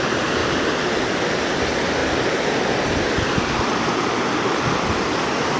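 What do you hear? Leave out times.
Shallow, fast river rushing over boulders in white-water rapids, a steady wash of water noise.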